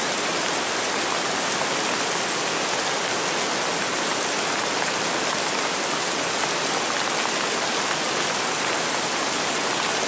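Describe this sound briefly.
Steady rain falling: an even, unbroken hiss with no pauses.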